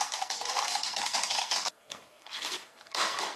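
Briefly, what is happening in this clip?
Fast typing on a computer keyboard: dense rapid key clicks in three spells with short pauses between.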